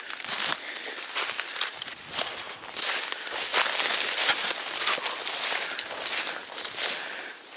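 Footsteps crunching and crackling through dry fallen leaves and twigs on a woodland floor, in irregular steps.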